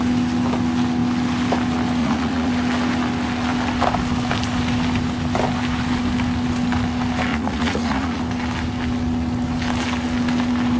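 Pickup truck engine running steadily at low speed while the truck tows a boat trailer, with wind on the microphone. A few faint knocks come about three and a half and five and a half seconds in.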